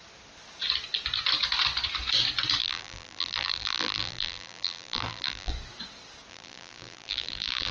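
Computer keyboard typing in quick runs of keystrokes, broken by pauses, with a few single keystrokes in the middle and a last short run near the end.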